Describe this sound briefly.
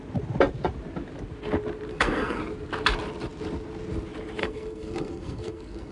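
Pots and lids being handled at a kitchen hearth: scattered clinks and knocks.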